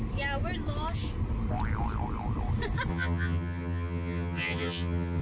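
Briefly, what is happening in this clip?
Steady road and engine rumble inside a moving car's cabin, with a woman talking over it.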